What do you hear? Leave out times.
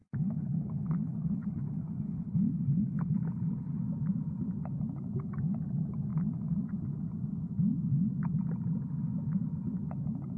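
Low, steady underwater rumble of a fish tank, with bubbling and many small clicks and pops.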